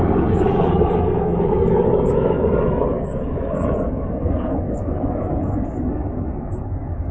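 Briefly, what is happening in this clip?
Motor vehicle engine rumbling low and steady.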